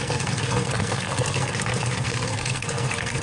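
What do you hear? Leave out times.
Drinks pouring from four upturned cans into a plastic bucket: steady streams of liquid splashing.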